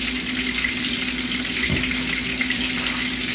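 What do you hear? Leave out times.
Coconut-crusted fish fillets frying in shallow oil in a skillet, a steady, even sizzle, with a steady low hum beneath it.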